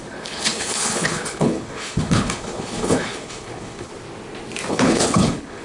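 A person moving on hands and knees across a tiled bathroom floor: scattered knocks, bumps and rustles. The loudest cluster comes about five seconds in.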